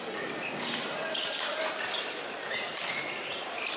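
Badminton rally on an indoor wooden court: racquets striking the shuttlecock with sharp hits, and shoes squeaking repeatedly as the players move.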